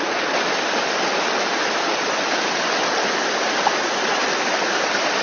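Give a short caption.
Shallow rocky stream running over boulders and small rapids: a steady wash of flowing water.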